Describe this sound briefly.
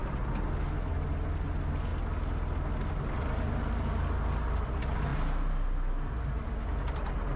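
U650 tractor's diesel engine running loud and steady.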